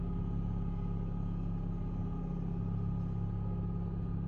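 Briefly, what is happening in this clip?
Boat's outboard motor running steadily as it pushes the boat along.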